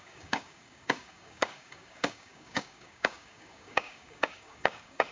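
Knife chopping a plucked chicken on a wooden chopping block: about ten sharp chops, roughly two a second.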